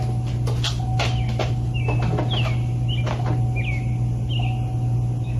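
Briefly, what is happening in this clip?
Scattered faint clicks as the ignition is cycled to prime the fuel system before a first start, over a low steady hum. Small birds chirp over and over.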